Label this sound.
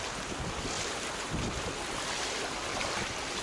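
wading footsteps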